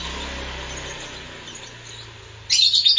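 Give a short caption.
Lovebird giving sharp, shrill chirps several times.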